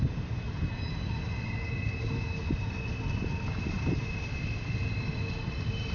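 Double-stack intermodal freight cars rolling past on a tight curve, wheel flanges squealing in steady high tones over a low rumble of wheels on rail. A heavy thump comes right at the start.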